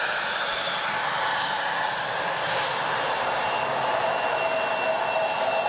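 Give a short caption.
Jet airliner engines running: a steady rushing noise carrying high whining tones.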